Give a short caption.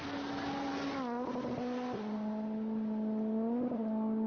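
Rally car engine running hard at high revs.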